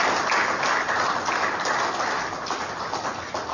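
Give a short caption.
Audience applauding.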